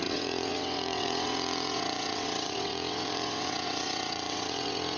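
Tabata backpack brush cutter's small engine running steadily under throttle, its pitch wavering slightly as the cutting head sweeps through short grass.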